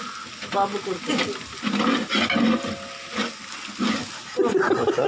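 Long metal spoon stirring and scraping small onions and whole spices around a large aluminium pot, with oil sizzling as it fries.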